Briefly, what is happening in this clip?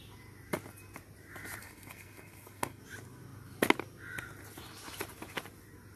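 Ivy gourds clicking and knocking against each other and a plastic basket as a hand sorts through them.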